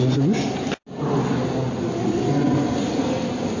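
Indistinct voices talking, broken by a sudden brief dropout about a second in, then a steady low murmur of background voices.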